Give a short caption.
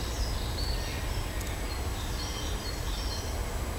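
Outdoor ambience: a steady low wind rumble on the microphone with faint, scattered birdsong.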